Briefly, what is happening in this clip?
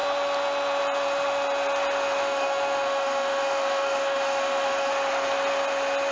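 Football stadium crowd cheering in a steady, unbroken roar after a goal, with a constant whining tone running through it.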